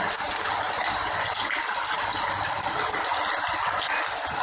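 Batter-coated chicken pakoda pieces deep-frying slowly in hot oil in a wok: a steady sizzle with scattered small crackles.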